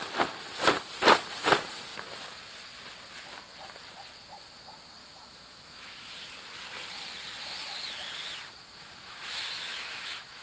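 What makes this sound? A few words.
hammock fabric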